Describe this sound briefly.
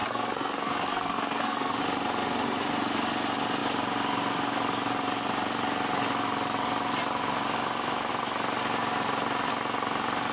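7¼-inch gauge miniature railway train running along the track, heard from a carriage: the locomotive's small engine running steadily with the rattle of wheels on rails.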